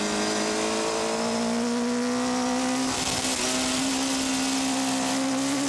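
Onboard sound of a Honda CBR600 F4's inline-four engine running at high revs on track, its note climbing slowly as it pulls, with brief dips near the start and about halfway through. A steady rush of wind runs underneath.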